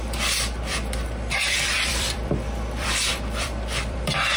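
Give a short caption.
A bare hand kneading raw ground beef with egg and crushed saltine crackers in a mixing bowl: irregular wet squishing and rubbing against the bowl, with a few faint clicks.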